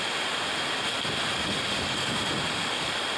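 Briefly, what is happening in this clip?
Wind rushing steadily through woodland. Faint rustling and a few light steps on leaf litter come in as the hammock is carried away.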